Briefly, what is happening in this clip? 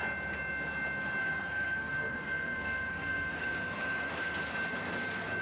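Intermodal freight cars rolling past close by, their wheels clattering over the rail joints and the crossing in uneven spells of clicking. A steady high-pitched tone sounds throughout.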